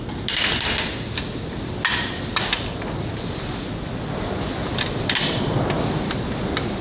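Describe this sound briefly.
Metal clinks and clanks of a large steel socket and a torque wrench being handled and fitted together.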